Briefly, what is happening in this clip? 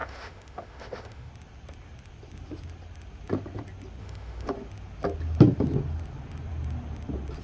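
Handling noise from a Partner K700 cut-off saw on concrete: scattered clicks and knocks.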